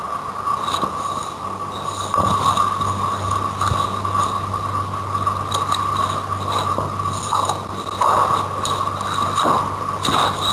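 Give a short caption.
A steady faint whine and a low hum, broken by scattered sharp clicks and knocks.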